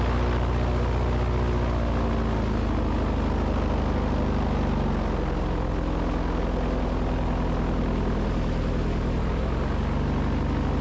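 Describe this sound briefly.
A boat's engine running continuously, its speed rising and falling.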